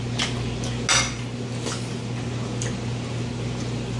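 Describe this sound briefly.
Metal forks and spoons clinking and scraping against dinner plates during a meal: scattered light taps.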